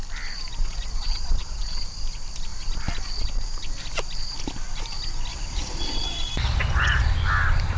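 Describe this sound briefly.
Birds calling outdoors.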